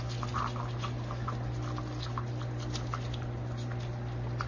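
Jindo dogs licking and chewing cracked raw eggs off the pavement: faint soft wet clicks, scattered and irregular, over a steady low hum.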